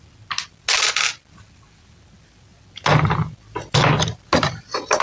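Clattering knocks and clicks of hard parts being handled and set into an induction cooktop's plastic base, a few about a second in and a rapid run of them in the last two seconds.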